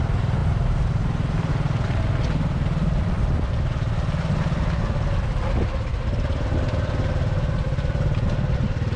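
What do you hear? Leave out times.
Motorbike engine running steadily while riding, under a heavy low rumble.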